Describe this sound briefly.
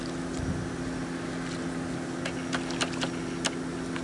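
Steady low drone of a distant engine, with small splashes and squelches of hands feeling through shallow muddy water.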